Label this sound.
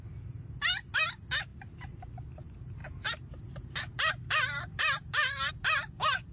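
puppy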